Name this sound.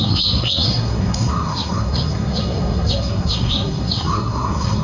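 bird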